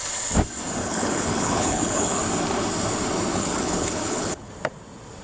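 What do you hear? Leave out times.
Propane ring burner under a pot.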